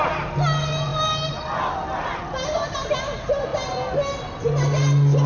Sec., Zhongxiao E. Rd., Taipei City - Election Parade
Traffic Sound, Election Parade
Zoom H4n + Rode NT4
Taipei City, Taiwan, 13 January, 12:39